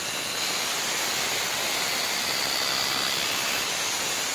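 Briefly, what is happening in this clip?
Makita SDS rotary hammer drill running under load, driving a masonry bit into a pressure-treated wooden board on concrete.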